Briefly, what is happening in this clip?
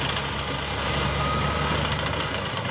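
Tractor diesel engine running steadily under load as it drives a front-mounted reaper cutting wheat.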